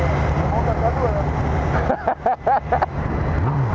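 Motorcycle engine running at a steady cruise. The engine note drops away about halfway through and comes back near the end.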